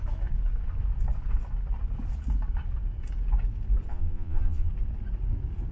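Car driving slowly on a gravel road, heard from inside the cabin: a steady low rumble of road and engine noise with scattered small clicks and pops of gravel under the tyres.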